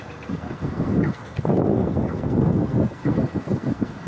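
Wind buffeting a phone's microphone in uneven gusts, loudest from about one to three and a half seconds in.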